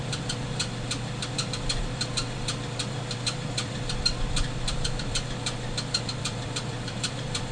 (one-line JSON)
{"title": "Alleyway in Athens, GA USA - HVAC wit a beat", "date": "2018-08-17 08:38:00", "description": "This is a hip HVAC unit in an alleyway behind three businesses.", "latitude": "33.94", "longitude": "-83.39", "altitude": "235", "timezone": "GMT+1"}